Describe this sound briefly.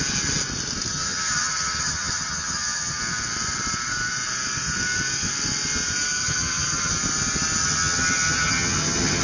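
Racing go-kart engine heard onboard at speed.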